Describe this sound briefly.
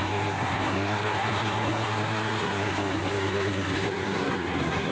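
Off-road 4WD engine labouring up a steep, rutted dirt climb.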